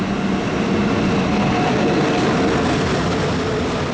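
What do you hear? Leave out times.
Freight train passing through a station at speed.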